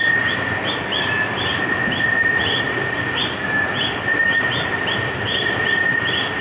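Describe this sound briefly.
Night-time tropical jungle chorus of insects.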